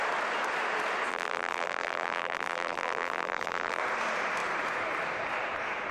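A crowd applauding steadily, starting to die away near the end.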